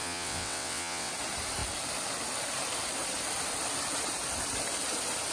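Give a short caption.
A hot-spring waterfall pouring into a river pool: a loud, steady, dense rush and splash of falling water.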